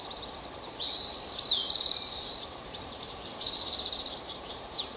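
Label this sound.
bird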